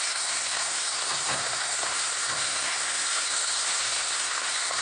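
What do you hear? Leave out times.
Chicken pieces searing in hot oil in a stainless steel sauté pan over medium-high heat, giving a steady frying sizzle.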